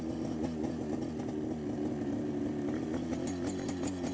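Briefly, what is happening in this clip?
Mosquito ultralight helicopter's engine running steadily on the ground, freshly started, with an even buzzing note.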